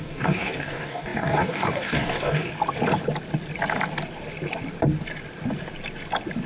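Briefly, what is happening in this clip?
Sea kayak being paddled: the double-bladed paddle dipping and splashing in an uneven rhythm, with water sloshing against the hull and a few sharp loud clicks.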